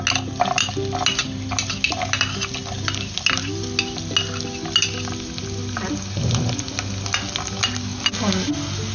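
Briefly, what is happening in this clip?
Chopped garlic, green chillies and vegetables frying in hot oil in a nonstick frying pan while being stirred.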